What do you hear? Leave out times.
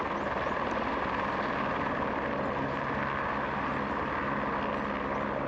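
Airbus Helicopters AS350B3 Ecureuil helicopter hovering and moving slowly close by: the steady drone of its three-blade main rotor and single turboshaft engine, loud throughout.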